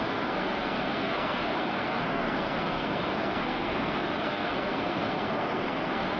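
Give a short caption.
Steady rush of a tall waterfall pouring down a rock cliff: an even, constant hiss of falling water.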